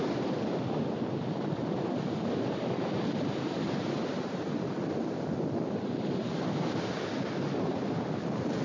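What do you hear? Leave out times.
Small sea waves breaking and washing up a sandy beach.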